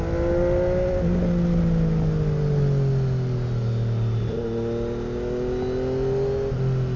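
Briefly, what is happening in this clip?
Yamaha XSR900's three-cylinder engine running through an SC-Project 70s conical 3-into-1 exhaust while the bike is ridden through bends. The pitch climbs and falls with the throttle and is broken by several quick gear changes.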